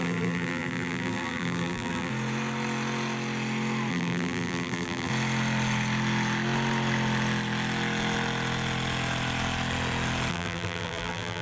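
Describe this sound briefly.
Vintage tractor engine running hard under full load as it drags a weight-transfer sled. The deep note holds mostly steady with a few small dips in pitch.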